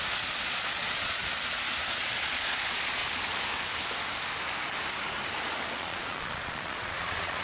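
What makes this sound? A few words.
fountain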